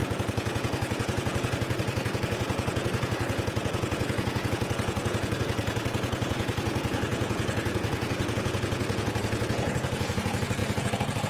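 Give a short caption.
Vintage 1930s Dennis Z-type 30-inch petrol lawn mower running under way, its engine firing in a fast, even beat with the cutting cylinder engaged and the drive in gear.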